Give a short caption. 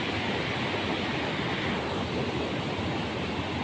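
Steady rush of a rocky mountain stream running fast over stones.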